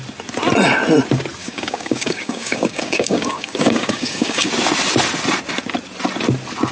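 Irregular small clicks and taps of plastic as a hand works a stiff wiring-loom connector on a BMW E36's heater wiring, wiggling and pulling it loose.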